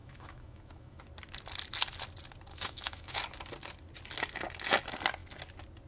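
A Topps Chrome baseball card pack's foil wrapper being torn open and crinkled by hand, in a run of sharp, irregular crackles that starts about a second in.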